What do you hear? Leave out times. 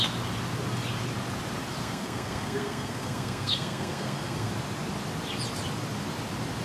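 Outdoor ambience.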